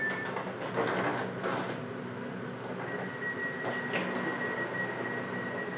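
Inside a GTT Hitachi Rail tram: the car's steady low running hum, joined about two and a half seconds in by a steady high-pitched whine, with a sharp click near the end.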